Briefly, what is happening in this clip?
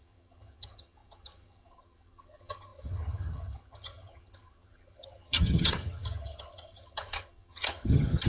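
Light plastic clicks as an Acer Aspire 5750's keyboard ribbon cable is worked into its connector.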